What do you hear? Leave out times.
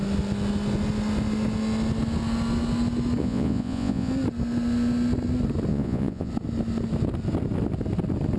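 Honda CBR600RR's inline-four engine running in fourth gear, its note rising and easing with the throttle through the bends, under a heavy rush of wind on the onboard microphone.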